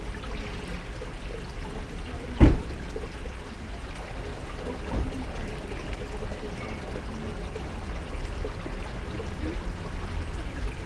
Lavoir Saint Léonard Honfleur (A1)
Lavoir Saint Léonard à Honfleur (Calvados)